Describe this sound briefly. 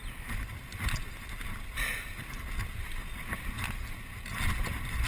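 Mountain bike riding downhill: wind rushing over the microphone and tyres rolling on tarmac, with scattered clicks and rattles from the bike.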